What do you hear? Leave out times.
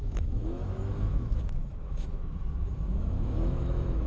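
Toyota 1UZ-FE V8 in a Nissan 240SX, heard from inside the cabin, revving up and down while drifting.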